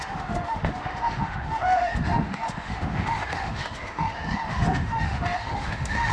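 A large flock of snow geese calling overhead: a continuous din of many overlapping short, high honks. A low rumble of wind runs underneath.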